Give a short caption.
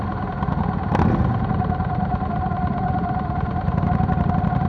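Motorcycle engines running as a group of motorcycles pulls away, the closest a Honda Shadow V-twin cruiser.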